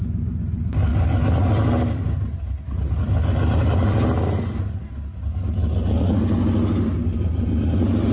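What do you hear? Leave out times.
Turbocharged Ford Coyote V8 in a stripped Fox-body Mustang accelerating hard, heard from inside the cabin.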